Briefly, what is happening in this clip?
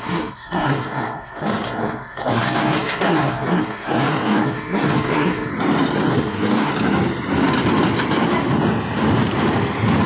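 Tractor engine running under load while it drives a PTO-powered square baler picking up and compressing dry sugarcane leaves, a dense steady machine din.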